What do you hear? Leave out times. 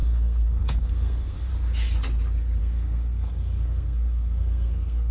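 Shuttle bus running: a steady low rumble, with a few short sharp clicks or knocks scattered through it.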